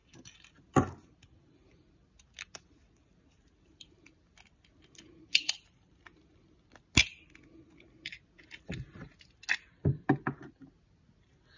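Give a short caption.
Small handling noises: scattered light clicks and taps as a small wooden case with tiny metal parts inside and a plastic vial are handled, with a few sharper knocks.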